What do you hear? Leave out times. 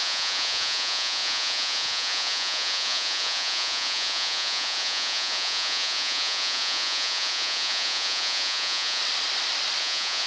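Shallow stream water rushing steadily over stones, an even hiss with no breaks.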